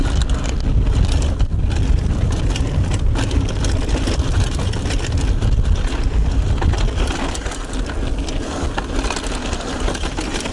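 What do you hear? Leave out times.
Mountain bike ride noise on a chest-mounted action camera: low wind buffeting on the microphone and tyre rumble on the dirt trail, with scattered clicks and rattles from the bike over rocks.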